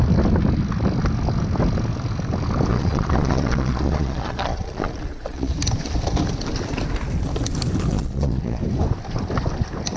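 Wind buffeting the microphone of a mountain bike riding at speed, over tyre noise on a sandy trail, with scattered clicks and rattles from the bike.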